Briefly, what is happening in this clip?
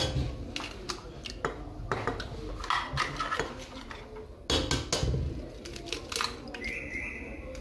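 Eggs being cracked and emptied one after another into a metal mixing bowl of flour: sharp taps and clicks of shell and bowl in several separate clusters.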